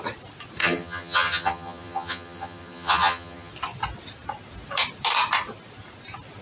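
Screwdriver turning the screw terminals of a plastic DIN-rail energy meter: irregular small clicks and ticks of metal on screw and plastic, the loudest about 3 s in and a cluster around 5 s in.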